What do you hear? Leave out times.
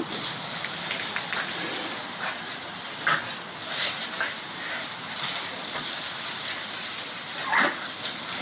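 Garden hose spray nozzle hissing steadily as its jet of water hits brick paving, with two small dogs giving scattered short barks and yaps as they chase the spray.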